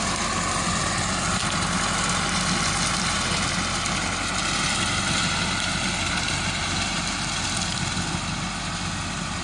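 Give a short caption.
Farm tractor engine running steadily as it pulls a rotary mower through tall grass.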